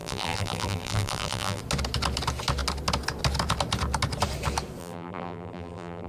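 Quick, irregular clicks and rattles of small hard objects being handled at a kitchen counter, several a second, stopping about five seconds in.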